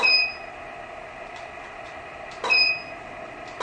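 Profoto studio flash heads being test-fired three times. Each firing is a sharp pop followed by a short high beep, the unit's ready signal after recycling.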